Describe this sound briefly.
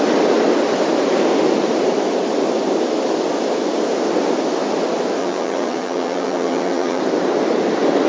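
Ocean surf breaking on a sandy beach.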